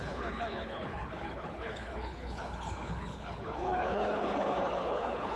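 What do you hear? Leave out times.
Arena crowd noise at a live basketball game: a steady murmur of many voices with a basketball bouncing on the hardwood court.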